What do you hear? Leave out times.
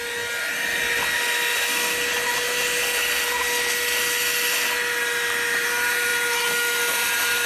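Besteek 12-volt 120 W handheld car vacuum switching on.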